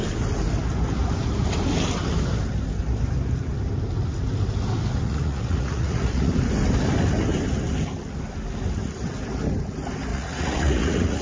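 Choppy river water rushing and splashing around a boat, under heavy wind buffeting the microphone that swells in gusts about three times.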